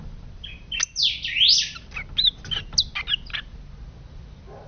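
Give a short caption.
Caged picahueso songbird singing.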